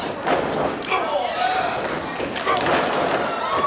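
Wrestlers' strikes and bodies hitting a wrestling ring's mat: several sharp thuds and slams, over shouting voices.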